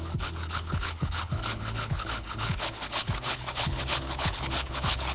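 Raw potato being grated on a stainless steel box grater: a fast, even run of scraping strokes, several a second.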